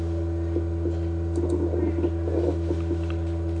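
Steady low electrical hum from the recording setup, holding one pitch with its overtones, with a few faint ticks.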